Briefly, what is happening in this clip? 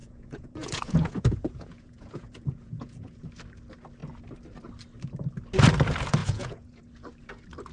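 Knocks and thuds of freshly caught bonito and tackle being handled in the bottom of a small fibreglass fishing boat.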